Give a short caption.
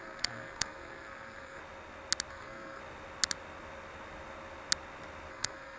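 Computer mouse button clicking at irregular intervals, a mix of single clicks and quick double-clicks, over a steady background hum.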